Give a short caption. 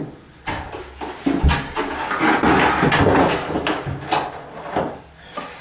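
Washer pan being handled and lowered onto the subfloor over the drain pipe.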